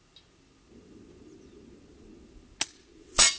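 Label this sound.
air rifle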